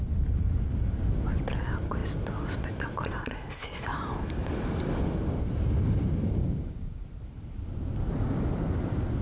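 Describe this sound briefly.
Close-up whispering into a microphone with a furry windscreen, over a low rumbling hush of hands moving against and around the fluffy mic cover.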